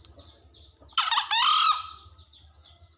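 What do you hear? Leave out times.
Green junglefowl rooster crowing.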